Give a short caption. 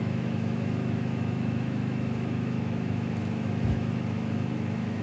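A steady mechanical hum of several fixed low tones, with a few faint clicks.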